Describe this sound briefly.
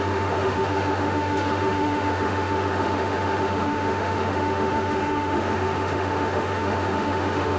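1964 Miele Automatic 416 front-loading washing machine running, its drum turning without a pause. The motor gives a steady low hum with a high whine held on one note.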